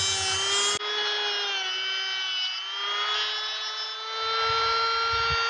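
Handheld rotary tool (Dremel-style) running at high speed with a steady whine, grinding a tiny metal piece held in needle-nose pliers. The sound changes abruptly about half a second in, and the whine rises slightly in pitch around the middle.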